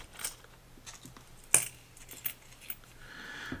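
Loose pre-1965 90% silver US coins (dimes, quarters and half dollars) clinking against each other as they are handled out of a small plastic bag: a few scattered sharp clicks, the loudest a little under two seconds in.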